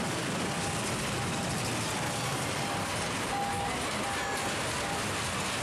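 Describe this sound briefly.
Steady fairground din: the dragon roller coaster's train running along its steel track, mixed with crowd voices.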